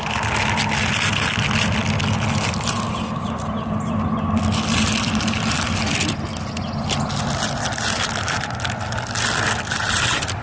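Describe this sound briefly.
Chickens clucking softly as they feed on scattered crackers, with frequent short crackling and rustling noises.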